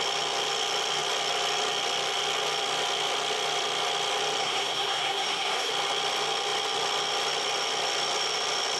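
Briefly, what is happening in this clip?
Vertical milling machine side-milling the rough-sawn edge of a half-inch aluminum plate with an end mill: a steady cutting whine with several constant high tones over the spindle's low hum as the table feeds the plate past the cutter.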